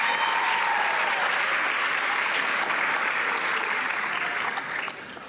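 Audience applauding with a dense, steady clatter of clapping that dies away about five seconds in.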